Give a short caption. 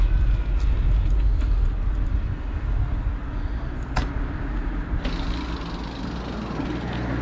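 Wind noise on the microphone of a moving camera, with road traffic.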